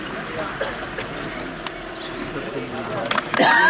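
A person laughing briefly near the end, over a low background of voices, with a few thin, high, whistle-like tones earlier on.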